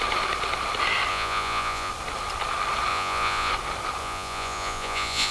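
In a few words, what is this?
fish splash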